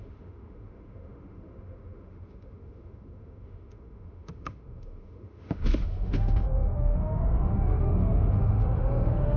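Electric drive motors of a BMW iX1 xDrive30 whining as the car accelerates, the whine rising steadily in pitch over loud low road rumble. The surge starts suddenly about five and a half seconds in, after a quieter steady hum broken by a few clicks.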